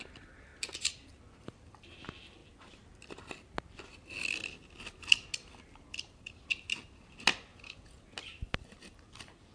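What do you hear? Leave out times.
A schnauzer gnawing a knotted rawhide chew bone: faint, irregular crunching and tearing clicks of teeth working the hard rawhide, coming in spells with short pauses between.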